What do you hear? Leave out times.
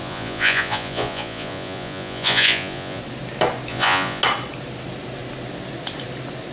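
Eggs being cracked against a stainless steel stand-mixer bowl: a dozen or so sharp taps and cracks at irregular intervals.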